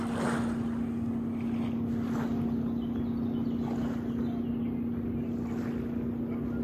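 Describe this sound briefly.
A motorboat engine runs at a steady pitch.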